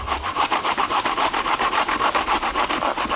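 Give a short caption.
A Gerber Freescape folding bow saw cutting through an oak log thicker than an arm, in quick, even strokes that cut on both the push and the pull.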